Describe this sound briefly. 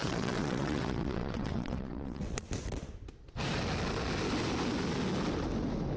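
Missile launch.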